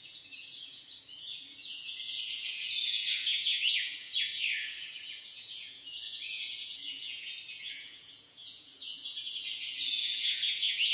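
Chorus of small birds chirping, many quick overlapping downward-sweeping chirps, swelling louder and softer in waves.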